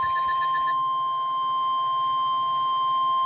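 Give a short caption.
NOAA Weather Radio warning alert tone, a single steady high tone near 1 kHz, played through the Icom ID-5100 transceiver's speaker on its weather channel.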